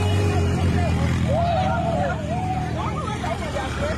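A crowd shouting and celebrating close by, voices rising and falling in pitch, over a steady low rumble from a motorcycle engine running nearby.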